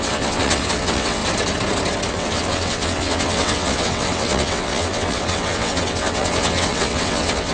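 Tractor engine running steadily while towing a silage feed-out wagon, with a constant fast mechanical clatter from the wagon's running gear.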